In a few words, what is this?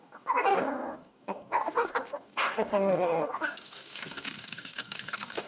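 chicken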